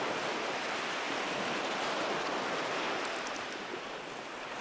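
Small ocean waves breaking and washing up on a sandy shore: a steady rushing surf.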